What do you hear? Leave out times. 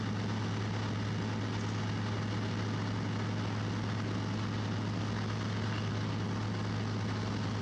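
Heavy diesel engines of road-paving machinery running steadily at a constant low hum.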